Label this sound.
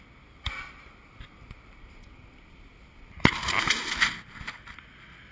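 stroller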